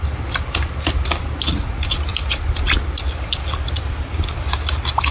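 Cat pawing at ice in a shallow plastic tray of water: faint, irregular clicks and knocks of ice against the plastic, with two sharper knocks about half a second in.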